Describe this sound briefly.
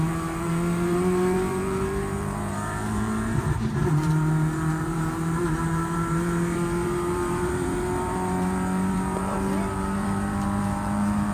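Car engine running under load through the gears.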